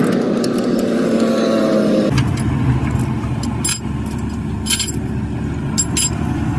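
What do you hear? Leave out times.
Metal engine parts and tools clinking as valve gear is handled on a truck's diesel cylinder head.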